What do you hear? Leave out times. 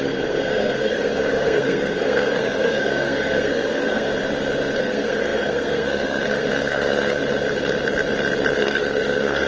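A steady engine drone with a constant high whine over a low hum. It holds one pitch throughout, with no revving.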